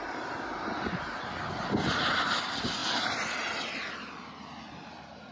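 Radio-controlled model jet taking off and flying past: its jet engine noise builds to a peak as it goes by, then fades with a falling pitch as it climbs away. A brief knock comes a little before the loudest point.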